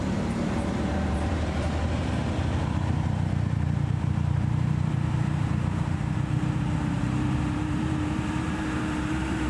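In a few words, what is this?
truck engine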